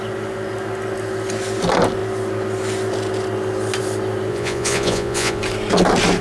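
Steady drone of distant silage-cutting machinery. About one and a half seconds in there is one sharp knock, and near the end a short rattle, as the boat-hook pole and its plastic dock hand are handled.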